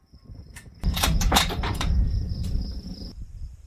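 Bolt-action rifle's bolt being worked between shots: several sharp metallic clacks over a rough rumble of wind and handling noise, which stops abruptly after about three seconds.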